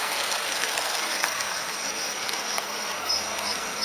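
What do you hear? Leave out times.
Märklin HO model trains running on the layout's track.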